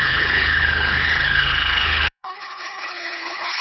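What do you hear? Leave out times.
Knocks and clanks of a cordless reciprocating saw being set against a steel exhaust pipe.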